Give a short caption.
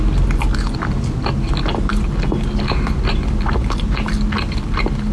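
Chewing and biting of soft bread pastry, with crackly clicks from the crumbly crust of a green-topped bun being torn apart by hand.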